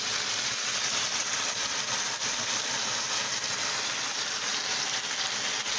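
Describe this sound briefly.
Thin raw beef steaks sizzling steadily in very hot oil in a frying pan.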